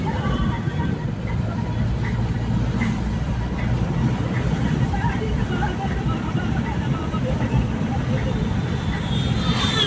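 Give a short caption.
Steady road and engine noise of a moving car heard from inside with the window open, with faint voices of people talking.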